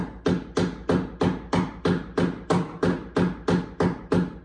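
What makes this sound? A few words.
knocking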